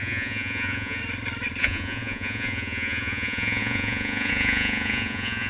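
Single-cylinder ATV engine running steadily at trail speed, with one sharp knock about two seconds in.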